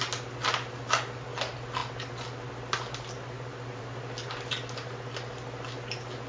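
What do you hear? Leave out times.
Crispy fried tilapia crunching as it is bitten and chewed, with sharp, irregular crackles from the fried fins and skin.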